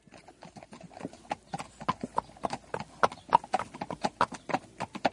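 A fast, uneven run of sharp clop-like knocks, about five a second, starting faint and growing louder before cutting off near the end.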